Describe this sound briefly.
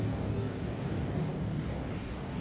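Steady, loud roar of a biochar plant's drying section running: the gas burner and blower firing the rotary drum dryer on surplus gas from the carbonization furnace, with a low machine hum underneath.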